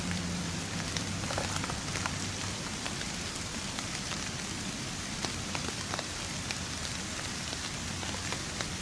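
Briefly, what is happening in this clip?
Steady rain pattering, a constant hiss full of tiny drop ticks. A low hum comes and goes underneath it over roughly the first two-thirds.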